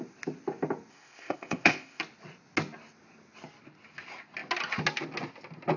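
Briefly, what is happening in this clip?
A 5-gallon plastic water bottle being bitten, pushed and knocked about by a Rottweiler, giving irregular knocks and clatters at no steady rhythm.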